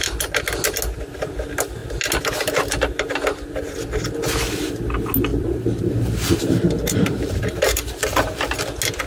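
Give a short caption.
Irregular small metallic clicks and rattles of hex nuts being handled and spun finger-tight onto the studs that hold a snowblower engine's sheet-metal shroud.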